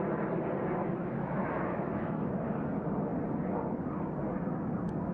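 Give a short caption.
Military fighter jet engine noise, loud and steady with no rise or fall.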